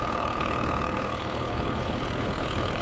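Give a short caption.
Suzuki SV650S V-twin engine running at motorway speed under steady wind and road noise. It sounds rough, with a knock that the rider takes as a sign of engine trouble.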